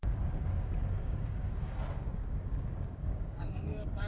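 Steady low rumble of a moving road vehicle, with road and wind noise, heard from on board.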